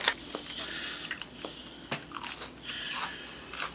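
Biting into a paper-wrapped KFC burger and chewing it, a string of small crisp cracks, with the paper wrapper rustling briefly at the start.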